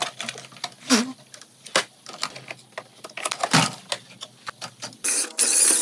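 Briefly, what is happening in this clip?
Scattered clicks and knocks of the RC car being handled.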